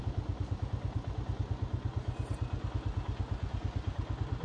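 Royal Enfield Himalayan 450's single-cylinder engine running steadily, an even, rapid train of low thumping firing pulses.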